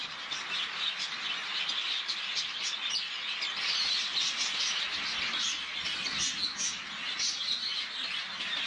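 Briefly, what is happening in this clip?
Birds chirping continuously in a dense chorus of short calls over the steady hiss of falling rain.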